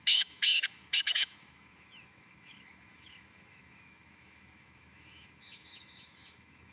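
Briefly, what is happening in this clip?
Black francolin (kala teetar) calling from its cage.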